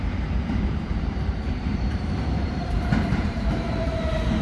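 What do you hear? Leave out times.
Siemens-propulsion R160B subway train pulling into the station and braking.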